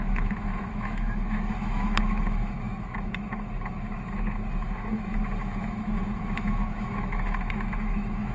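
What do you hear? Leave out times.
Airflow rushing over a hang glider and its mounted camera in flight: a steady low rumble and buffeting.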